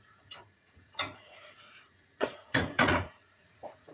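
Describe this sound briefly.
Frying pan knocking and clattering on a gas stove's burner grate as a pancake is turned over.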